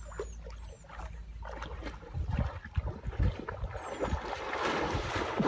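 Calves splashing as they wade and bound through shallow creek water, the splashing growing louder and more continuous near the end.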